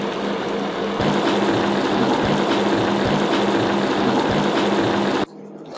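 Nikujaga (beef and potato stew) simmering hard in a stainless steel saucepan on an induction hob: a loud steady hiss of bubbling with a few low soft knocks, over a steady hum. Near the end the sound cuts off suddenly, leaving a few faint taps of a spoon in the pan.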